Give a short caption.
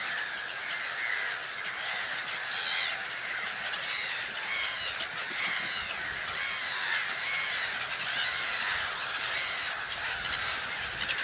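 A large breeding colony of grey-headed gulls calling.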